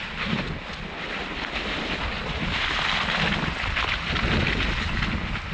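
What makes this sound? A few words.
bike brakes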